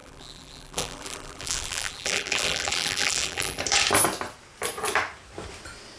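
Wooden knocks, taps and clatter as the plywood table-saw lathe jig is handled and lifted on the saw table: a quick, irregular run of sharp clicks.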